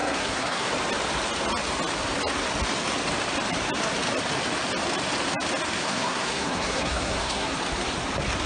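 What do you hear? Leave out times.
A small waterfall pouring into a rock pool: a steady, even rush of falling and splashing water.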